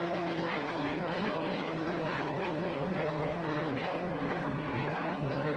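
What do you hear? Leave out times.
CF-101B Voodoo's twin Pratt & Whitney J57 jet engines in afterburner as it climbs away, a loud, steady jet roar that holds at one level throughout.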